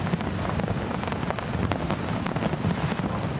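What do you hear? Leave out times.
A large aerial fireworks display: a dense, continuous barrage of shell bursts, with constant crackling over a heavy low rumble of bangs.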